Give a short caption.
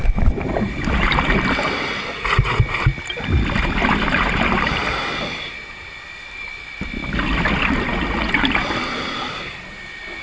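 Scuba regulator breathing heard underwater.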